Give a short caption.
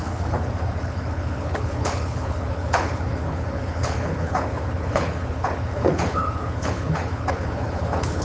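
Steady low hum of an idling diesel engine, with scattered short metallic clicks and knocks from a crank handle turning the curtain tension lock of a conestoga trailer to release it.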